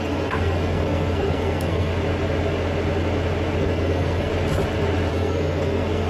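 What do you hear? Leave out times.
Steady mechanical hum and hiss, with a handful of short light clicks and taps from small parts and tools being handled on a metal soldering jig.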